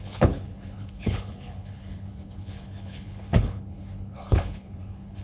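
Box jumps onto a plyo box: four heavy thuds of feet landing, in two pairs about a second apart, over a steady low hum.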